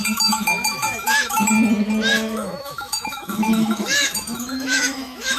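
A flock bleating, many calls overlapping, some deep and some high, with livestock bells clinking and ringing among them.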